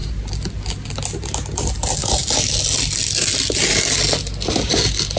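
Fingers picking at and peeling the sealed flap of a cardboard headphone box, faint. A few small scratches and clicks, then a longer papery tearing rasp from about one and a half to four and a half seconds in, and a couple of sharper clicks near the end.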